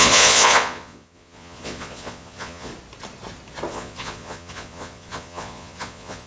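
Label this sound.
leaf blower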